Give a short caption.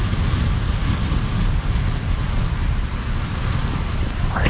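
Wind rushing over an action camera's microphone in flight under a tandem paraglider: a steady low rumble.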